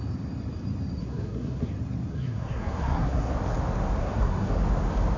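Low outdoor rumble, most likely wind on the microphone, with a few short, falling bird chirps about one and a half seconds in. The rumble grows louder about two and a half seconds in, with faint high chirps after.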